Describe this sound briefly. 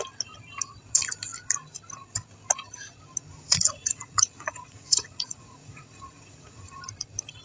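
Close-miked chewing: wet, sticky mouth clicks and smacks.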